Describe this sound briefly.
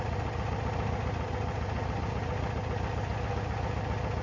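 Volkswagen Brazil Kombi's water-cooled four-cylinder engine idling steadily, with an even low pulse.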